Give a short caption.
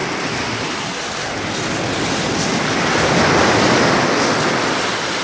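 Sea surf washing onto a pebble beach, swelling and easing slowly, with wind noise on the microphone.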